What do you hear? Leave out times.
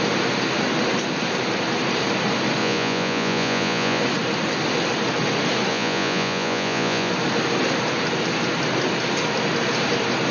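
Steady, loud rushing noise of factory machinery on a robotic box-handling and roller-conveyor line, with a faint constant hum and a few faint clicks.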